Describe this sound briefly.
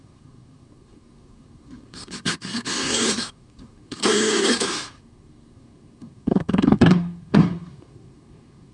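Hand work on a plywood drawer front: two short rubbing strokes across the wood surface, a few knocks.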